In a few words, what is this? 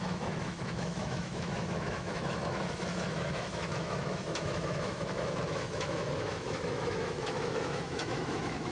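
steam train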